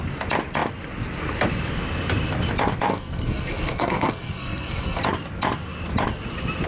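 Nail gun firing nails into timber roof trusses: about fifteen sharp cracks, irregularly spaced, some coming in quick pairs.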